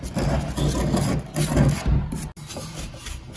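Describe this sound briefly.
A hand tool scraping and rubbing caked dirt and rust off the corroded metal housing of an old electric hurricane lamp, in many short, irregular strokes.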